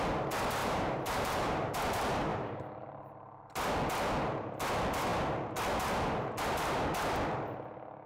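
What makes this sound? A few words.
rifle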